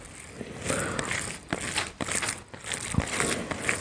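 Fingers mixing and squeezing rice with curry on a plate: faint, irregular squishing and crackling with small clicks.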